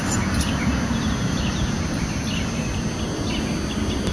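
Small birds chirping faintly here and there over a steady low rumble.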